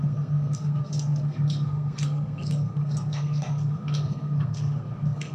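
A person chewing a mouthful of rice and pakora close to the microphone: a run of short wet, squishy mouth clicks, several a second, over a steady low hum.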